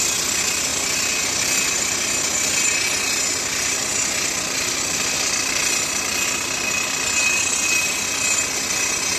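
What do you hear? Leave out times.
Furukawa HCR1500 crawler drill rig drilling a blast hole in rock: the rock drill hammering rapidly and steadily over the rig's engine. The sound stays loud and even throughout.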